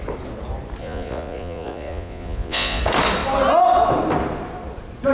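Two sharp clashes of steel longsword blades about two and a half seconds in, a third of a second apart, with a brief metallic ring. Right after comes a loud shout, the loudest moment, and a short call near the end.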